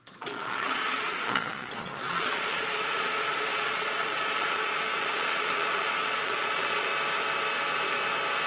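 Metal lathe starting up under half a second in, with a few clicks and knocks as it comes up to speed, then running steadily with an even motor-and-spindle hum and a high, steady whine.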